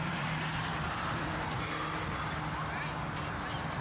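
Steady road traffic noise with a low, uneven rumble, with faint voices in the background.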